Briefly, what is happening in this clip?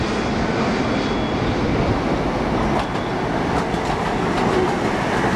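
Long Island Rail Road electric multiple-unit trains passing close by, wheels clattering over the rail joints.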